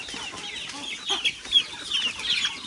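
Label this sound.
chicken calling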